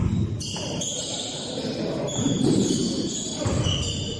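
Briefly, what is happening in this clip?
Basketball shoes squeaking on a hardwood gym floor as players cut and stop: many short, high squeaks starting and stopping and overlapping, over the general noise of play in the hall.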